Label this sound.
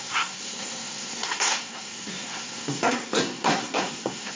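screwdriver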